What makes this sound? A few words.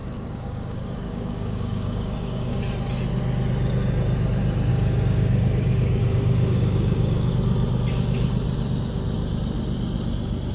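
diesel locomotive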